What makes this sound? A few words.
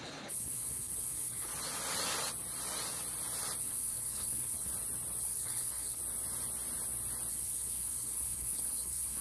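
ambient noise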